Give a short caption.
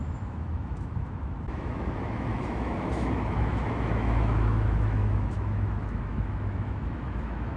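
City street traffic: a steady rumble of road vehicles.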